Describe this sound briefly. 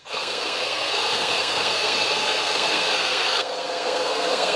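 Cordless drill boring handle holes through a painted wooden cabinet door.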